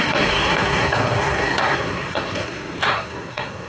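A hammer striking the top of a tractor water pump's shaft, driving it into the pump body while a new bearing and seal kit is fitted: about seven sharp metal blows at uneven intervals, the loudest about two and three seconds in, over a rough steady hiss in the first half.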